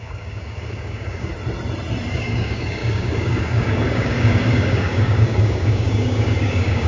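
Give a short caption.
Electric regional push-pull train of red double-deck coaches passing on the track.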